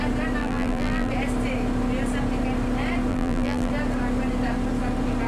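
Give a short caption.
Steady machine hum with a constant low drone, from equipment and power running in a mobile laboratory truck, with faint voices underneath.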